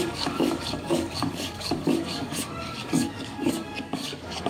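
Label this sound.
spoon stirring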